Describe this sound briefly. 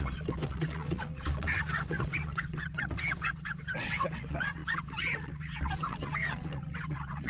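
Broiler chickens squawking and clucking in alarm as they are caught by hand and put into plastic crates, with frequent short knocks and rustles, over a steady low hum.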